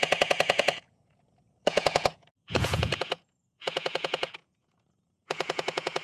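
Electric UMP45 gel blaster firing full-auto in five short bursts of rapid clacking at about ten shots a second. The longest burst, the first, lasts just over a second.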